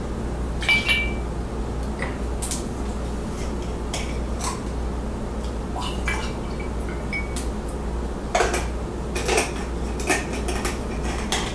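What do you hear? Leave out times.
Glass bottles and a drinking glass being handled while mixing a drink: scattered clinks and clicks of bottle caps and glass on the table.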